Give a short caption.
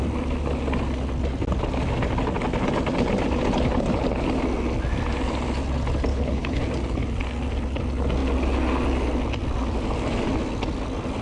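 Mountain bike riding fast down a dirt trail.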